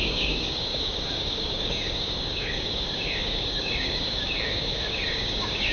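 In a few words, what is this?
bird chick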